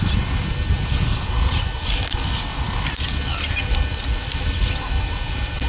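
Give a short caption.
Two impala rams sparring.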